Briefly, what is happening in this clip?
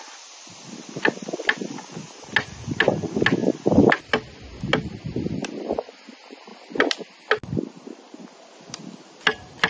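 Chef's knife slicing button mushrooms on a wooden cutting board: sharp taps of the blade striking the board in short, irregular runs with pauses between, and soft rustling of the mushrooms being handled.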